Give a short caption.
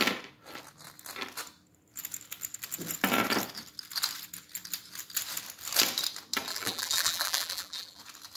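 Articulated 3D-printed flexi wolf toy, its chain of jointed plastic segments clicking and rattling as it is flexed and walked across a tabletop. The rattling is irregular, with a few brief pauses.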